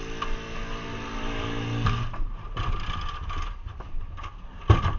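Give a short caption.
DeWalt cordless impact driver hammering as it drives a screw into wood framing.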